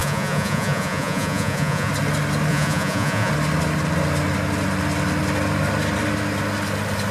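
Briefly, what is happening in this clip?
Case IH Maxxum 125 tractor's engine running steadily while baling with a Case IH RB 344 round baler.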